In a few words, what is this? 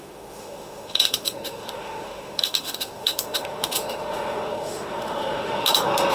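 tin can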